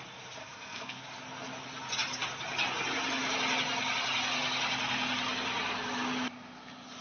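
Heavy truck engine running steadily, with a louder rushing noise over it that builds about a third of the way in and cuts off suddenly about two-thirds through.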